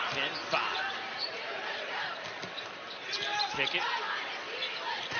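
A basketball being dribbled on a hardwood court, with sharp bounces heard over the steady hum of an arena crowd.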